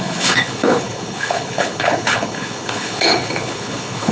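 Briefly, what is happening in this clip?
Spatula knocking against glass mixing bowls while meringue is scooped in: about half a dozen light clinks, each with a short glassy ring, and softer taps between them.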